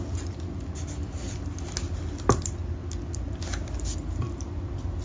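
Wooden spoon spreading and pressing a soft grated-apple topping in a parchment-lined glass baking dish: faint scraping with scattered light clicks, two sharper clicks a little after one and a half seconds in.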